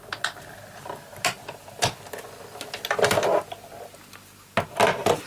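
Big Shot die-cutting machine being hand-cranked, rolling the cutting plates and an oval steel die through, with a series of irregular clicks and knocks.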